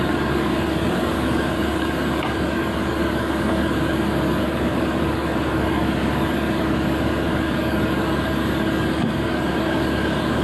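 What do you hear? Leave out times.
Komatsu excavator's diesel engine running steadily while it digs, with a few sharp clanks of the bucket and arm working.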